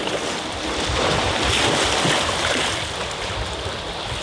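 Small waves washing against rocks at the water's edge, with wind rumbling on the microphone.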